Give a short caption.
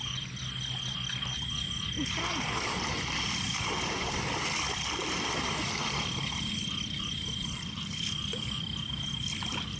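Frogs calling over a steady high-pitched trill.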